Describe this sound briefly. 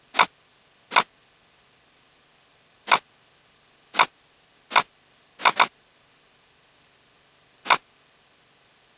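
Computer mouse clicking.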